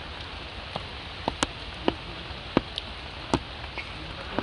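Water dripping after rain: scattered irregular drops ticking onto wet surfaces over a steady hiss of wet surroundings.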